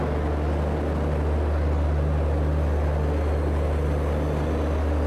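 A train's engine running at the platform, a steady low drone that does not change.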